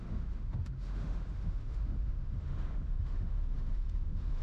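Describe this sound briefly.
Heavy rain and strong wind beating on a vehicle in a severe thunderstorm, over a low rumble.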